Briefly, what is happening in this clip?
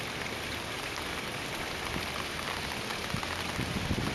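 Steady rain falling into a puddle, an even hiss with scattered patters of drops hitting the water.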